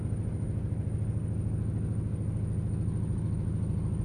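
Straight-piped Peterbilt semi truck's diesel engine pulling under load, heard from inside another truck's cab: a loud, steady deep rumble with an even fast pulse.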